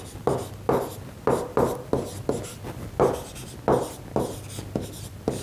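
Stylus writing on a large interactive touchscreen display: about a dozen sharp taps of the pen tip on the screen at irregular intervals, each with a brief ring, as the words are written stroke by stroke.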